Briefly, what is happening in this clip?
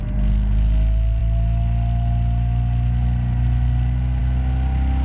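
Boat motor speeding up.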